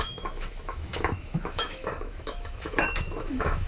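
A teaspoon clinking irregularly against a china teacup as tea is stirred: quick light taps, a few with a brief bright ring near the end.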